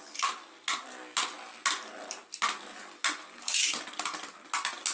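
Two Beyblade Burst tops, Victory Valtryek and Xeno Xcalius, spinning and battling in a plastic basin. They clack sharply and unevenly, about twice a second, as they knock against each other and the basin.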